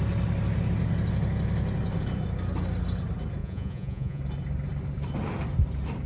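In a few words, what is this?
tractor engine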